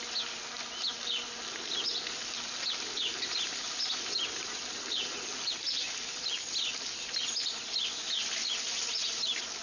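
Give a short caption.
Small birds chirping.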